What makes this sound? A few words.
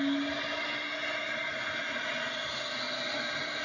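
CNC router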